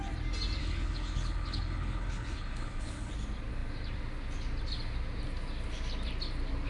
永鎮廟, 壯圍鄉永鎮村 - In front of the temple
In front of the temple, Birdsong sound, Small village, Traffic Sound
Sony PCM D50+ Soundman OKM II